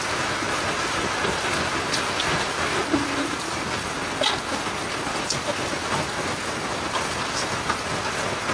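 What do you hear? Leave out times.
Coated chicken pieces frying in hot oil in a pan.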